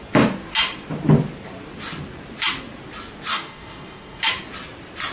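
About a dozen light clicks and taps at irregular intervals, a few of them with a dull low thump, over a faint background.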